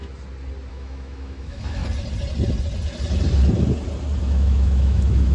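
1970s Ford F-series pickup driving along a street, its engine running and pulling. It gets louder from about one and a half seconds in as the truck approaches.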